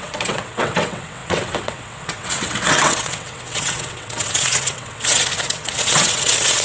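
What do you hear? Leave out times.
Clear plastic packaging crinkling and rustling as it is handled and unwrapped.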